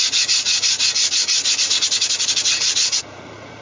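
Hand scrubbing of an etched copper-clad circuit board to rub off the toner resist, in fast, even back-and-forth scratchy strokes that stop about three seconds in.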